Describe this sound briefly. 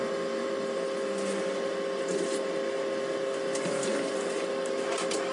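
Air fryer running as it preheats: a steady hum.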